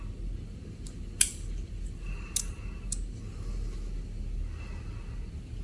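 Small neodymium disc magnets snapping onto a speaker's ring magnet, four sharp clicks in the first half.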